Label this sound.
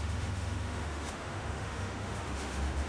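traffic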